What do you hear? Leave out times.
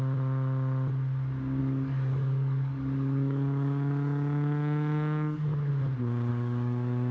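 Exhaust note of a Honda Prelude's H22 2.2 VTEC inline-four through a full SRS stainless exhaust with no catalytic converter, heard at the tailpipe while driving. The engine holds steady revs with a few quick drops in pitch.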